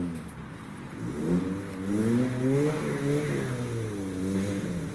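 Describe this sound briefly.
Nissan Sunny rally car's engine accelerating hard through the gears, its pitch climbing and dropping back at each shift. It grows louder as the car approaches and passes.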